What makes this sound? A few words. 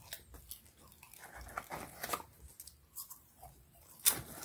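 popcorn bag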